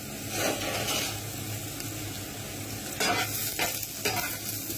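Cubed potatoes frying in oil in a non-stick pan, a steady sizzle as they start to brown. From about three seconds in come a few short louder hisses as pieces of cooked chicken are dropped in among them.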